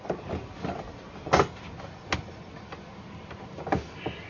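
A few sharp metallic clicks and knocks from a wire pet crate's door being handled, the loudest about one and a half seconds in.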